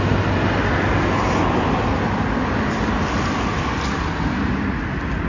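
Steady outdoor city background: a continuous hum of road traffic, with no single event standing out.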